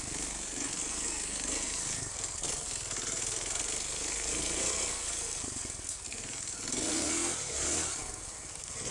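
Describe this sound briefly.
Trial motorcycle engine running under the rider on a rough trail, its pitch rising and falling as the throttle is opened and closed.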